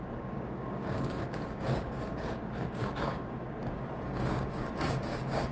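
Knife sawing through crusty bolillo bread rolls, slicing them in runs of quick back-and-forth strokes.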